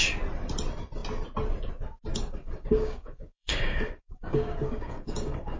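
Computer mouse clicking several times, with a soft breath partway through.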